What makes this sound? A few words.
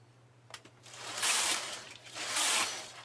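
knitting machine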